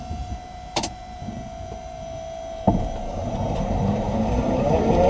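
Electric drive unit and propshaft of a converted BMW E46: a steady whine fading as the shaft comes to a stop, a sharp clunk about a second in and another near three seconds, then motor whine and driveline noise building again as the shaft spins up, the pitch wavering near the end. The drive is still jerky, with an inverter that needs tuning.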